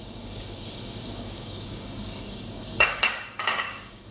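Glass dishware clinking as the glass bowl that held the mango knocks against the blender jar and is set down: two short clusters of sharp clinks about three seconds in, over a steady low hum.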